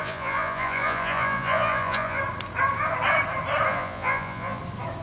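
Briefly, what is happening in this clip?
A pack of beagles baying in chorus as they run a rabbit's trail, the cries coming thick and overlapping.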